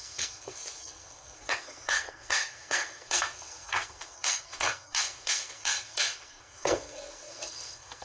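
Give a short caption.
Hammer knocking repeatedly on the cast case of a Peerless MST transaxle.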